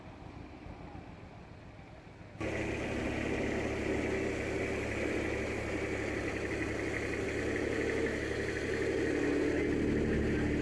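An engine idling steadily. It cuts in abruptly about two and a half seconds in after faint background noise, and gets louder near the end.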